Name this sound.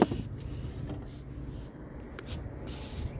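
trolling motor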